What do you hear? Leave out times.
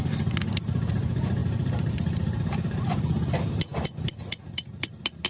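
Hammer blows on a steel drift driving a taper roller bearing race in a flanged steel bearing housing.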